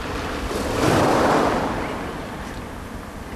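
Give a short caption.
Waves breaking on a shingle beach and washing over the stones.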